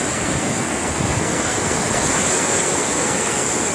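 Sea surf washing steadily onto a sandy beach, with wind rumbling on the microphone.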